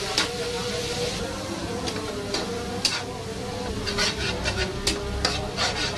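Slotted metal spatula stirring lemon basil leaves and chili paste as they sizzle in oil in a nonstick frying pan. The spatula's scrapes and sharp taps against the pan come more often in the second half.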